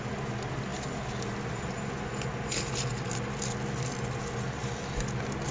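Thin plastic feeding bag crinkling and rustling in the hand, with a cluster of sharp crinkles about halfway through, over a steady low hum.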